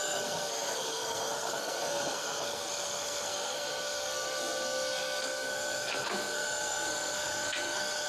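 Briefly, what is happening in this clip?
Electric hydraulic scissor lift's pump motor whining steadily as it raises a small car, with a couple of sharp clicks along the way.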